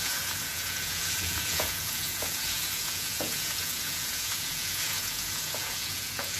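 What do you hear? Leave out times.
Raw chicken pieces with spices and ginger-garlic paste sizzling in hot oil in a nonstick frying pan, stirred with a spatula that scrapes and taps against the pan several times.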